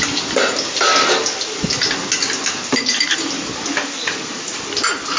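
Spoon clinking and scraping against a small glass bowl and a steel kadai as spice paste is knocked out into the pan, a string of irregular sharp clinks.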